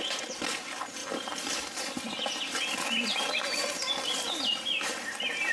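Two sharp knocks about a second apart near the start, then a string of short, high chirping animal calls.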